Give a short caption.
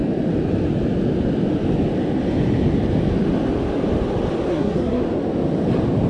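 Ocean surf breaking with wind: a loud, steady rushing noise, heaviest in the low end.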